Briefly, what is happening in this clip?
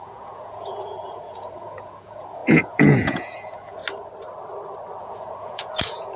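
Remington 597 semi-automatic .22 rifle.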